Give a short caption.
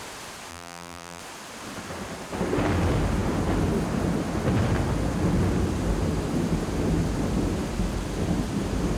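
Thunderstorm: rain falling steadily.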